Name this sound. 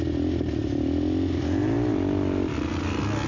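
ATV engine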